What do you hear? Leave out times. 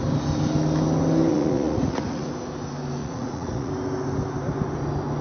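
GAUI 330X-S quadcopter's motors and propellers buzzing in flight, a steady hum whose pitch shifts a little as the throttle changes.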